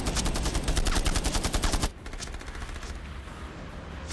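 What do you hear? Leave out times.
Fighter jet cannon firing in two long rapid-fire bursts.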